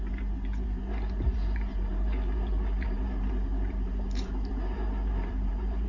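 A person chewing a mouthful of lightly salted mackerel, with faint wet mouth clicks, over a steady low hum. A short low bump comes a little under one and a half seconds in.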